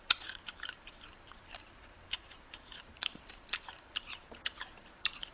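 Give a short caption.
Close-miked eating of seafood ramen.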